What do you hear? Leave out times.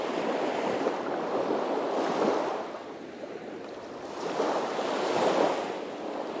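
Small waves breaking and washing up a sandy beach.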